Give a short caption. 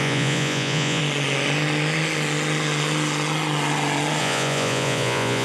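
Modified Case IH pulling tractor's diesel engine running flat out under heavy load as it drags the weight-transfer sled.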